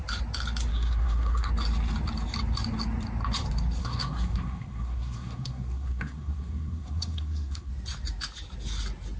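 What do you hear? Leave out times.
Light metallic clicks and scratches as a thin steel oil-ring rail is worked into its groove on an aluminium piston with a pick and gloved fingers.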